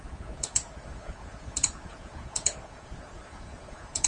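Computer mouse button clicking four times, each click a quick pair of sharp ticks, over a faint hiss.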